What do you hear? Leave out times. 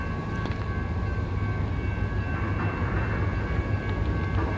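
Freight train of tank cars rolling slowly past, a steady low rumble with a steady high-pitched squeal held over it.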